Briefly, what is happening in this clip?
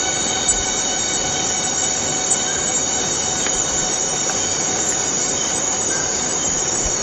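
Rainforest cicadas singing in chorus: a continuous shrill drone of several steady high pitches over a dense hiss.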